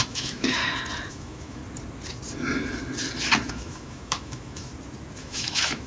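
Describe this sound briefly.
A tarot deck shuffled by hand.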